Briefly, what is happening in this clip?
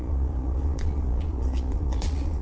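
Pokémon trading cards being shifted and slid between the fingers, giving a few faint flicks and ticks over a steady low hum.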